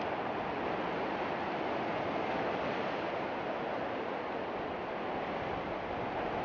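Ocean surf surging and breaking as white water against a rock ledge: a steady, unbroken rush.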